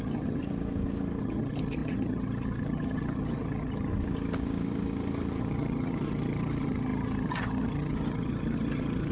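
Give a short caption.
An engine running steadily: a low, even drone that holds one pitch throughout.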